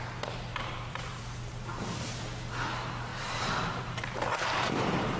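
Hockey goalie skate blades scraping and carving on the ice as the goalie pushes and slides across the crease, with a few sharp clicks and taps of stick and pads early on. The scrapes swell and are loudest near the end, over a steady low hum.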